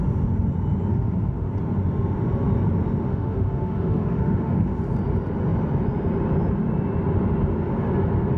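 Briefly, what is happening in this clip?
Honda e electric car driving, heard from beside its rear-mounted electric motor.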